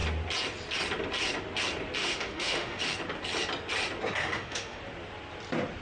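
Hand ratchet wrench clicking in steady strokes, about two or three a second, as the coilover's top mount nut on the strut tower is worked. A single sharp knock near the end.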